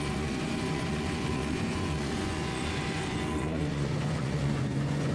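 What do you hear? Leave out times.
Veterok-8 two-stroke outboard motor running fast under load, pushing the boat at about 28 km/h, with water rushing along the hull.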